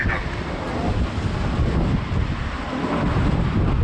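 Wind buffeting the microphone, an uneven low rumble, over faint city street noise.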